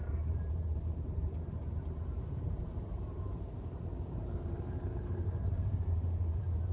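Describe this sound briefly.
Inside a moving car on a highway: a steady low drone of engine and tyre noise fills the cabin.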